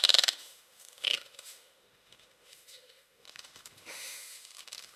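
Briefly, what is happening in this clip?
Corrugated plastic pool hoses scraping and rubbing as they are twisted and pushed together over a makeshift adapter.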